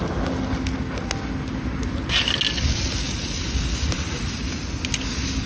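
Scallops grilling in their shells over a wood fire, their juices bubbling and sizzling, with scattered small pops and crackles. There is a louder crackle about two and a half seconds in and a sharp pop near the end.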